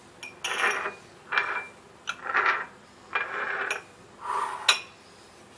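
Small glass bowls being moved about on a countertop: five short scraping rustles about a second apart, then a sharp clink of glass set down about five seconds in.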